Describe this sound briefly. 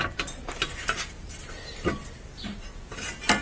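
Irregular light metal clinks, knocks and scrapes from the steel blade of a cane-cutting machete being handled on a wooden workbench.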